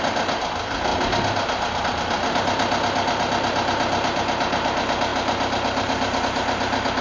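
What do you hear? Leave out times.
Small Deutz diesel shunting locomotive's engine running steadily while it slowly pulls a dead steam locomotive along the track. The engine note shifts a few times as the load changes.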